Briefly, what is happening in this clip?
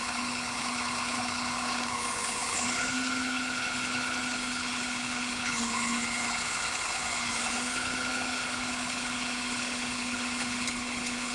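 Service truck crane's PTO-driven hydraulic pump whining steadily with the truck engine running, its pitch dipping briefly several times as the crane functions are worked.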